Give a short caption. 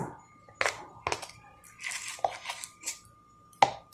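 A metal spoon scraping and tapping against a cup of frozen mashed banana: a string of irregular clicks and short scrapes.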